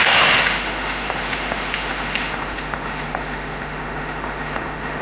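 Large indoor crowd applauding, loudest in the first second, then dying down to a faint scatter of individual claps.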